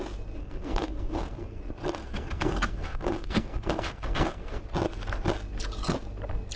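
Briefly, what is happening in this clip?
Crushed ice dusted with matcha powder being bitten and chewed close to a microphone.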